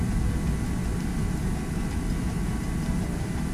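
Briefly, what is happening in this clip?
Steady low rumbling background noise with a faint, even high whine through it; nothing starts or stops.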